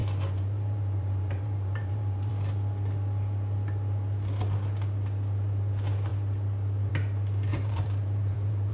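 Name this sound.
knife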